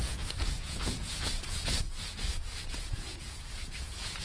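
Cloth pressed hard and rubbed in repeated strokes over a truck's painted body, wiping off dried rubbing compound, a scratchy rubbing close to the microphone.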